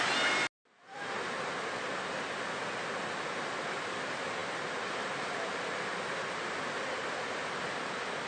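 Steady rush of fast white water pouring over sandstone rapids and a waterfall. It cuts out abruptly just under a second in and comes back a little quieter as the same steady rush.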